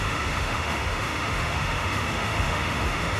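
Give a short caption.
Freight train of hopper wagons hauled by a Raildox locomotive passing close by.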